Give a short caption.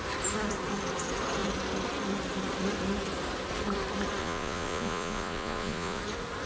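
Honey bees buzzing over an open hive's frames.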